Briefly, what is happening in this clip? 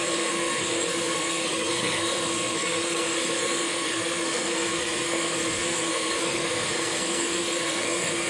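Vacuum motor running steadily with a constant whine.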